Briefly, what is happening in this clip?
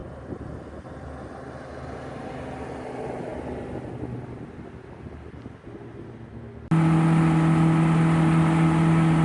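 Outboard motor running steadily.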